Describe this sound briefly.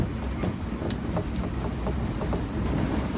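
Osaka Metro Midōsuji Line subway train running through a tunnel, heard from inside the car: a loud, steady rumble of wheels on rail.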